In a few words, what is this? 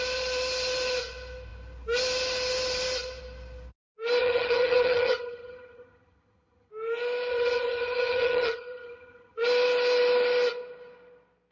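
steam whistle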